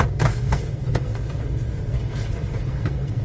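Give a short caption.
Knife chopping stacked slices of bologna on a stainless steel counter.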